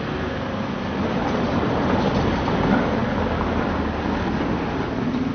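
Steady rumble of road traffic that grows a little louder in the middle and then eases off.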